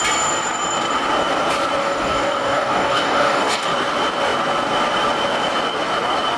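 Steel-rod rolling mill machinery running: a steady mechanical whir with several high steady tones over it and a few faint knocks.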